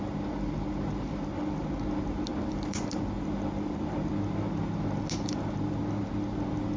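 The pusher of a Seiko 6139 automatic chronograph pressed twice, about two and a half seconds apart. Each press gives a sharp click followed at once by a fainter one as the pusher is pressed and released.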